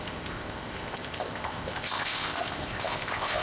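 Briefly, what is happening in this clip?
Shallow water splashing and trickling, with scattered small splashes and clicks.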